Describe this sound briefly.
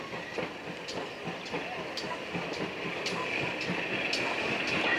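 Steam locomotive running on the track.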